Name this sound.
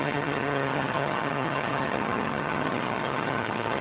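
freight train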